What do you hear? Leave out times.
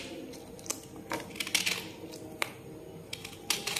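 Small kitchen knife cutting through thick galgal (hill lemon) rind on a wooden cutting board.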